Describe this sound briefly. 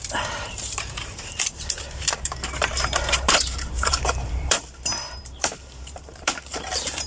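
Machete chopping small branches into firewood on a wooden chopping block: a series of sharp, irregularly spaced chops, with dry twigs and leaves rustling between them.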